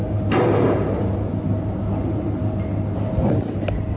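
A phone being handled close to its microphone: a brief loud rushing noise about half a second in, then sharp clicks and scrapes near the end as fingers cover the camera, over a steady low room hum.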